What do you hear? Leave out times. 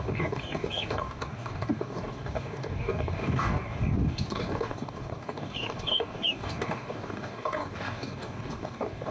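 A group of ducklings peeping on and off in short, high chirps while they dabble in a stainless steel bowl, with many sharp clicks and taps from their bills pecking against the metal.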